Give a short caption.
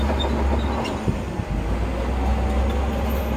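Heavy diesel earthmoving machinery running under load.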